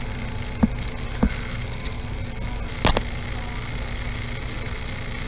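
Four short, sharp computer-mouse clicks, picked up by a desk microphone while scrolling a web page. The one about two and a half seconds in is much the loudest. Behind them is a steady hiss and hum.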